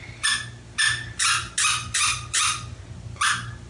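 A dog's rubber squeaky toy being squeezed in its mouth, about seven short squeaks in a row roughly half a second apart, stopping about three and a half seconds in.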